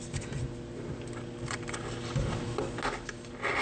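Small clicks from handling card shims, then short scraping rubs near the end as a card shim is pushed into the voice coil gap of a woofer.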